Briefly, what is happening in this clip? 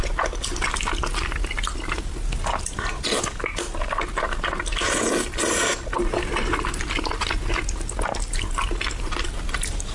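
Close-miked eating: wet chewing and mouth smacking on saucy braised pork and glass noodles.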